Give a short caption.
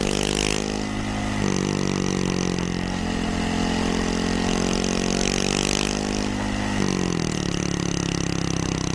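Honda Monkey 125's single-cylinder four-stroke engine pulling through the gears on the move: the pitch climbs under throttle and drops back at each upshift, several times.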